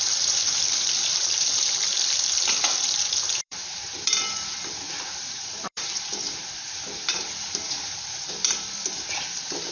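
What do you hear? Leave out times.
Turmeric-coated elephant foot yam cubes deep-frying in hot oil in a steel kadai.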